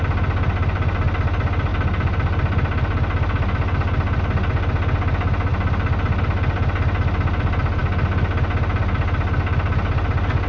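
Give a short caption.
Tractor engine running steadily at an even speed, with a rapid fine pulse.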